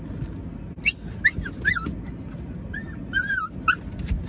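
Small white dog left alone in a car, whining and whimpering at being told to stay: a run of short, high, wavering whines starting about a second in and lasting about three seconds.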